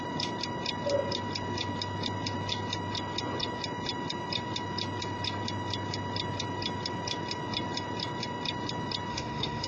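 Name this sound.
clock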